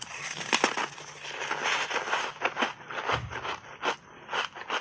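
Close-miked biting and chewing of a frozen foam ice bar coated in milk powder: dense, irregular crunching and crackling, loudest just under a second in, then going on as separate crunches.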